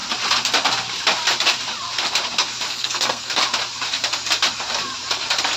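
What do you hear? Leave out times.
Close-up mukbang eating sounds: wet chewing, lip smacking and slurping of stir-fried noodles eaten by hand, heard as a dense run of quick, irregular mouth clicks.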